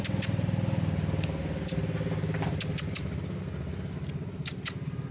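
A steady low motor-like rumble that slowly fades over the last few seconds, with a few sharp clicks scattered through it.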